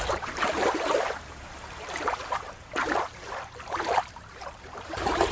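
Water lapping and sloshing in four or five uneven swells.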